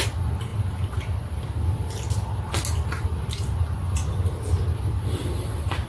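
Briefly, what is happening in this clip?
A person eating quietly: scattered small clicks and wet mouth sounds over a steady low hum.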